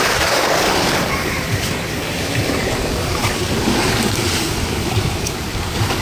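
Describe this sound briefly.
Small sea waves washing and lapping against a rocky seawall.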